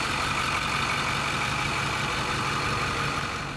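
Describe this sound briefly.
2008 Ford F-550 service truck's engine idling steadily.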